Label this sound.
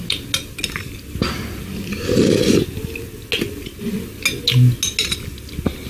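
slurping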